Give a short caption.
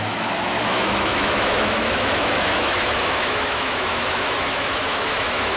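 Modified pulling tractor's supercharged engine running at the line with a steady, lumpy idle and a couple of short throttle blips.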